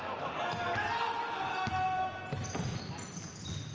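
A basketball being dribbled on a gym's hardwood floor during a game, with players' voices in a reverberant hall.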